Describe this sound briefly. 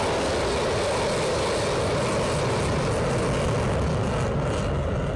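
Military jet fighter flying past.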